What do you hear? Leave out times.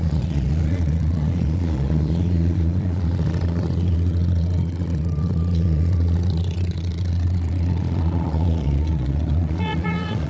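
A line of large cruiser and touring motorcycles riding past one after another, their engines running with a steady low drone.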